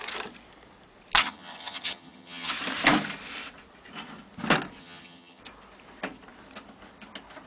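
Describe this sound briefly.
Handling noise from a vintage tube radio chassis being moved and turned over by hand: irregular clicks and knocks of metal and wood.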